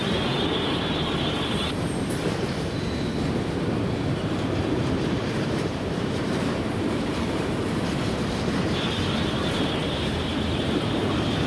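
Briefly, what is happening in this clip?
Freight train of autorack cars rolling past: a steady rumble and rattle of steel wheels over rail joints.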